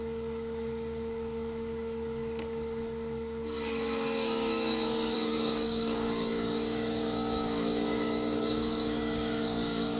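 A lapidary trim saw's wet diamond blade spins with a steady hum. About four seconds in, it bites into a small Malawi agate, and a harsh grinding hiss of the cut takes over and holds steady.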